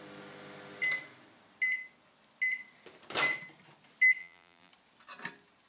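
Microwave oven running with a steady low hum that stops about a second in as the cooking cycle ends, followed by five short high beeps at even intervals signalling that it has finished. A clunk midway and a smaller click near the end come as the oven door is opened.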